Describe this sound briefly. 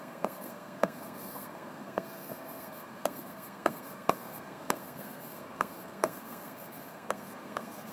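Marker pen writing on a whiteboard.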